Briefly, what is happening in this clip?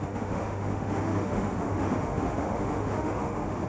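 Motorcycle riding, heard from a camera on the bike.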